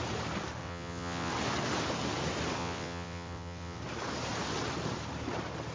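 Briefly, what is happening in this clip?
Small waves breaking and washing up a sandy beach.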